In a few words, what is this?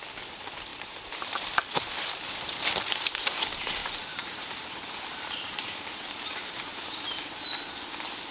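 leaf rustling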